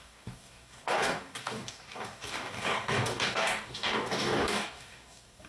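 Tools and hard objects being handled and knocked about: a run of irregular knocks and clatters starting about half a second in and dying away near the end.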